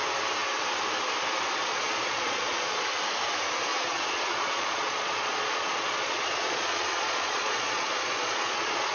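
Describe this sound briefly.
Handheld hair dryer blowing steadily on a freshly spray-chromed figurine, drying the new silver coating.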